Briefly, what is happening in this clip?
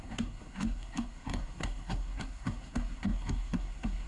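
Pen-style craft knife taking very small cuts through a leather wallet corner to round it over, guided by a small metal anvil.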